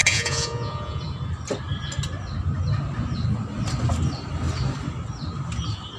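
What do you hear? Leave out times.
Eating by hand from a plate.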